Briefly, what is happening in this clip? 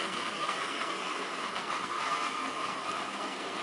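Model railway trains running on the track.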